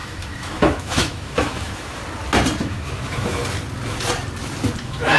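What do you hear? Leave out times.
Firewood being handled and pushed into a wood fire.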